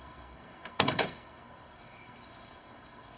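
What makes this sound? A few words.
car latch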